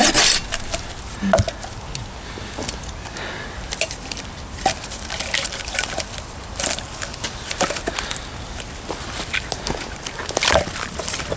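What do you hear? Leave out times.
Hand saw cutting pine firewood in quick, even back-and-forth strokes.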